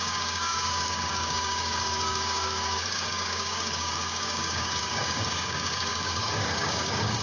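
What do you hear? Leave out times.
Hitachi hydraulic excavator's diesel engine running steadily under working load.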